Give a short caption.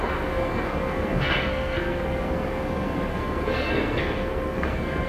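Container crane's boom hoist machinery running: a steady rumble with a constant whine, while the boom is lowered on its wire ropes. A few faint short rattles come and go over it.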